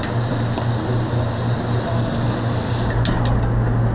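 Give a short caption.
Chicken deep-frying in a commercial fryer: a steady sizzling hiss over a constant motor hum, with a few clinks.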